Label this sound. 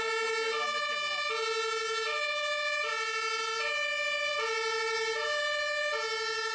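fire engine siren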